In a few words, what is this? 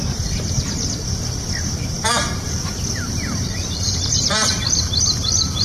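peacock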